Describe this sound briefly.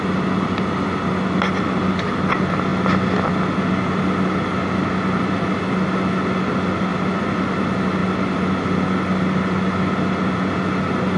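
Light aircraft's engine and propeller droning steadily, heard from inside the cabin in flight.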